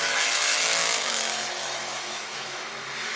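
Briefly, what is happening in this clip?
Two drag-racing cars launching off the line at full throttle and accelerating hard down the strip, the engine sound sagging a little as they pull away.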